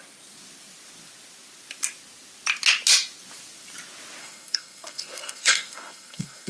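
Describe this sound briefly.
A few sharp clicks of felt-tip markers being handled.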